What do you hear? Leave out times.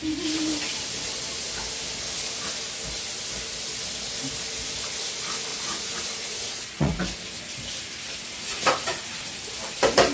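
Kitchen tap running into a stainless steel sink during washing-up, a steady hiss of water. A few sharp knocks of dishes against the sink are heard.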